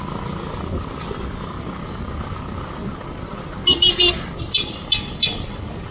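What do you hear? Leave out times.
Steady wind and tyre noise from riding in road traffic.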